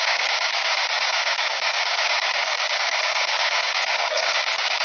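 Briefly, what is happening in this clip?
P-SB7 spirit box sweeping through radio stations: a steady hiss of static from its small speaker.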